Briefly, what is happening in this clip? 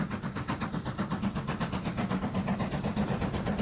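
LNER K1 2-6-0 steam locomotive No. 62005 working hard up a gradient.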